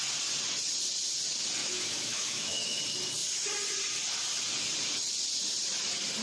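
Automatic plastic-cup thermoforming and stacking line running, with a loud steady hiss of compressed air that swells and eases every second or two, and a few short faint tones now and then.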